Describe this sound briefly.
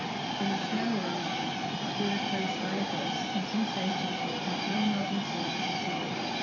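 Class 390 Pendolino electric train passing through at speed, its coaches close by: a loud, steady rush of wheels on rail and moving air, with a faint high whine.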